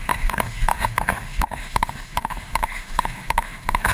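Running strides on grass, a steady beat of knocks about four a second, with the camera jolting at each footfall.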